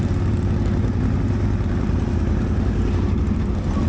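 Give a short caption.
Quad bike (ATV) engine running steadily as a low, even drone, without revving up or down.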